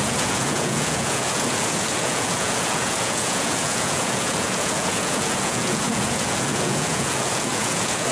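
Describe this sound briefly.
Steady rain falling.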